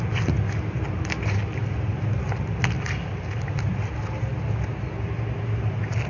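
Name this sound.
slime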